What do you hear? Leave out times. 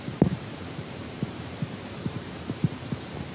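Irregular knocks and clicks, unevenly spaced, some low and dull and some sharp.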